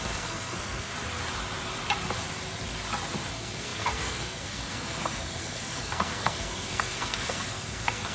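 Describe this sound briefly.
Duck pieces stir-frying in a pan: a steady sizzle, with scattered scrapes and knocks as the meat is stirred and turned.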